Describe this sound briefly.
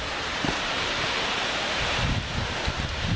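Steady rushing of a waterfall, with uneven low gusts of wind noise on the microphone coming and going over it.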